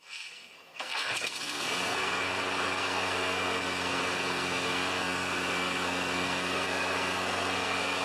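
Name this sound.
lawn mower engine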